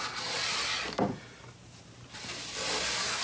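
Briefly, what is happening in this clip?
Wet wipe rubbing across a chalkboard surface in uneven strokes, wiping up dried chalk paste crumbs and powder.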